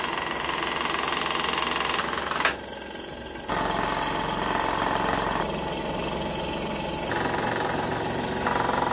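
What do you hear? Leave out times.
Scroll saw running, its reciprocating blade cutting through a polyester-resin faux-ivory blank with a steady buzz. The sound shifts abruptly several times.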